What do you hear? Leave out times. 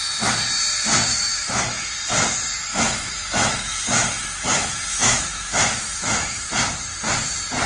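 Union Pacific Big Boy No. 4014, a 4-8-8-4 articulated steam locomotive, passing close by under steam with no diesel helper: a steady beat of exhaust chuffs over hissing steam, the beats coming faster as it picks up speed.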